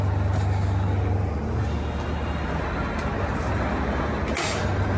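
A steady low mechanical hum, with a single sharp click about four and a half seconds in.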